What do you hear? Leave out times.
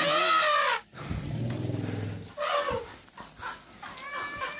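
Elephants trumpeting: about six loud, drawn-out calls in a row, the last two longer and steadier in pitch before falling away.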